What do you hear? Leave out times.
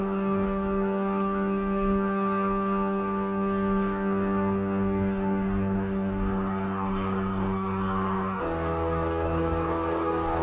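Powered parachute's Rotax 447 two-stroke twin-cylinder engine running at a steady throttle.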